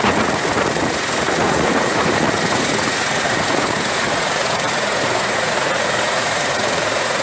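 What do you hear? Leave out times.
Bell 212 helicopter running on the ground: a loud, steady rush of rotor and engine noise with a high, constant turbine whine over it.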